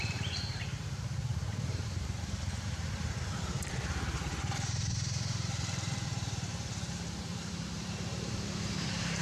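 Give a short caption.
Outdoor ambience.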